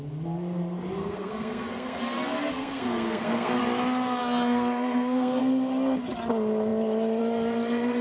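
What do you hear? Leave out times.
Honda Civic Type R rally car's four-cylinder engine revving hard at high rpm as it accelerates over loose gravel, with brief dips in pitch at gear changes.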